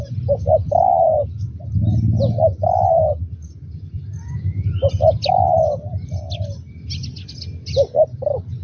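Spotted dove cooing: three phrases of a few short notes ending in a longer drawn-out coo, and a quick stutter of three notes near the end. Other small birds chirp high and thin over a steady low rumble.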